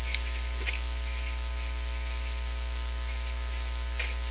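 Steady electrical mains hum with a ladder of overtones, loud and unchanging, with a few faint short ticks over it.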